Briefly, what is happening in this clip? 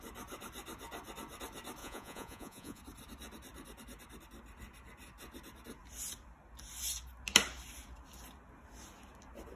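Wax crayon rubbing back and forth on paper, coloring lightly in quick strokes.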